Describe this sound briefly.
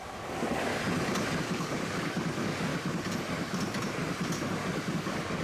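Passenger train passing over a level crossing.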